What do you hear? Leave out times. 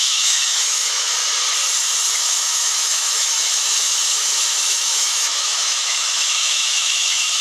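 Large vertical band saw ripping a thick hardwood plank: a loud, steady hiss of the running blade cutting through the wood, unbroken throughout.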